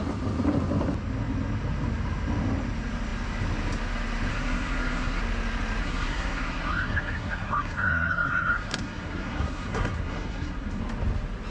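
Bin lorry engine running steadily with a low rumble. About six and a half seconds in, a short wavering whistled phrase rises and falls, and near the end comes a sharp knock.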